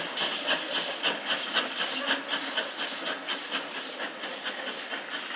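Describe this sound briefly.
Small steam tank locomotive pulling away under power.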